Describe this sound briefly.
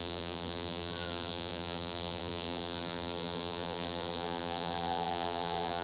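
Steady, high-pitched drone of a summer cicada chorus, with a faint pulsing shimmer above it.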